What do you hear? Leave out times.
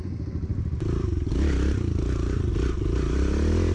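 Small pit bike engine revving up and down as it is ridden in wheelies, the throttle worked to hold the balance point.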